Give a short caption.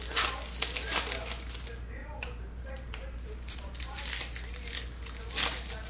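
Foil wrappers of Bowman University Chrome basketball card packs crinkling as they are torn open and handled, with cards slid out and flipped through.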